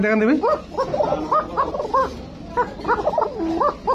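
An animal's short, rising-and-falling yelps, repeated in a quick series from about half a second in.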